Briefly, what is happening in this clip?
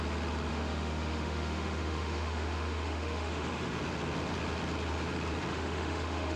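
Peterbilt cabover semi truck's Caterpillar diesel engine running steadily under way, with road noise.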